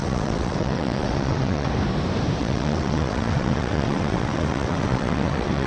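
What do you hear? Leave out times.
Steady rushing roar of whitewater rapids around a raft, heaviest in the low range and unbroken throughout.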